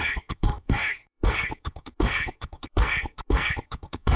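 Beatboxing: a steady repeating beat of low kick-like thumps and sharp snare-like hits.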